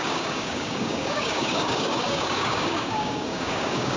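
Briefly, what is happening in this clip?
Small sea waves breaking on a sandy shore.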